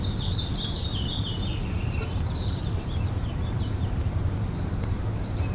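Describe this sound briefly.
Birds chirping in scattered bursts of short high notes over a steady low outdoor hum.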